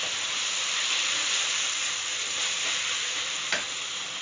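Shredded cabbage sizzling in oil in a frying pan while a spatula stirs and scrapes through it, with one sharp click from the spatula against the pan about three-quarters of the way through.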